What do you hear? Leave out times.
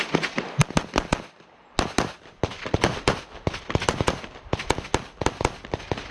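Rapid semi-automatic pistol fire from a USPSA Limited-division handgun.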